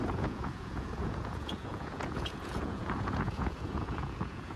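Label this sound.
wind noise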